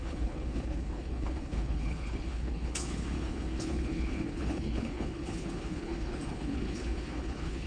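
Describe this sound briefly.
A car driving through city traffic: a steady rumble of engine and road noise, with a few faint clicks and brief higher squeaks or tones.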